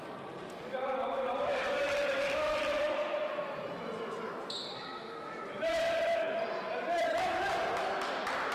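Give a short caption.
Live basketball in an echoing gymnasium: the ball bouncing on the hardwood court, with a few short high squeaks and players' voices calling out.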